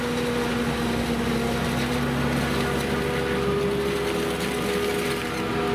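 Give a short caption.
Self-propelled forage harvester chopping maize: a steady heavy-machinery drone with a held, even hum.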